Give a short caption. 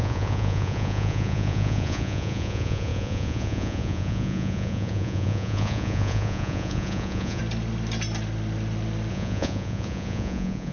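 Komatsu PC15 mini excavator's diesel engine running steadily with a few sharp clicks over it.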